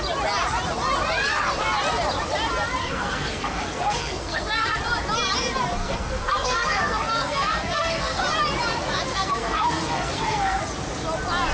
Brooklyn Pool
Public Pool Brooklyn, NY (Fort Greene USA 94 degrees farenheit
Brooklyn, NY, USA, 19 July 2010, ~00:00